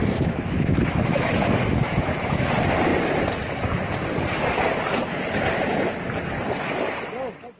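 Wind buffeting the microphone over the wash of small surf on a beach, with a few light ticks.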